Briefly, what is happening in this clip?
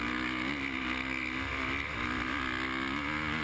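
Motocross dirt bike engine heard from the rider's helmet, revving hard and falling off again and again as it accelerates out of corners and shifts along the track.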